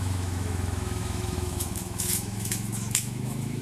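A small engine runs steadily with a low hum. In the second half, a few short, sharp crackles and scrapes sound as a large python is handled on gritty ground.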